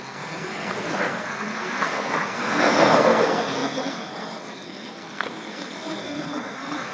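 Electric quad bike driving over rough ground: a noisy rush of tyres with no engine note. It swells about two and a half seconds in and again near the end.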